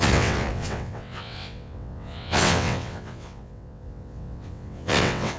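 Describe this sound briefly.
Sledgehammer blows smashing a doghouse apart.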